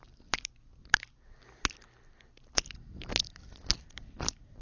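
Close-miked kissing sounds: a string of sharp lip smacks pressed right against a Tascam recorder's microphone, about two a second, louder in the second half.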